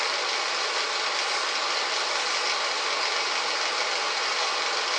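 Steady room tone: an even hum and hiss with no distinct events.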